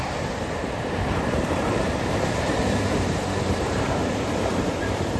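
Gentle surf breaking and washing up onto a sandy beach: a steady rush of waves.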